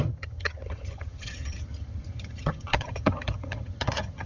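A single heavy thump just after the start, then keys jangling and clinking with scattered small clicks inside a car, busiest near the end.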